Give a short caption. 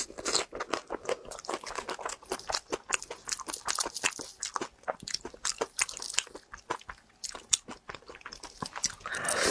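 Close-miked eating of a crisp-crusted pastry filled with purple glutinous rice.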